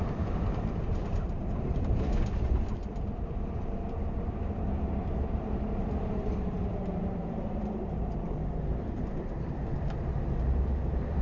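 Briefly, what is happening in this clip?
Scania R580's V8 diesel engine and tyre noise heard inside the cab of a truck under way, loaded to 36 tonnes. The engine's pitch rises and falls gently, with a few faint clicks.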